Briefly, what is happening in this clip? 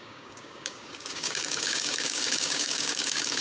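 Black Singer sewing machine stitching lace onto net fabric.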